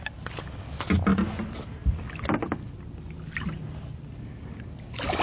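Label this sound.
fish splashing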